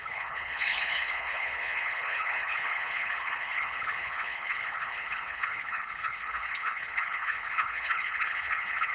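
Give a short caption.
LokSound Select sound decoder in an HO-scale GE U25B locomotive model, playing its idling diesel engine sound through a small speaker, thin and without bass. Over this it plays the spitter valve, the reservoir drain's short hissing spits of air.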